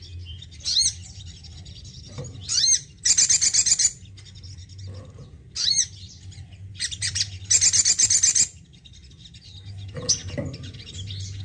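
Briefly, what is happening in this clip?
Male sogon, a small nectar-eating sunbird, singing.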